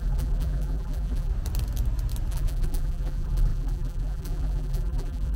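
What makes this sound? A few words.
burner igniter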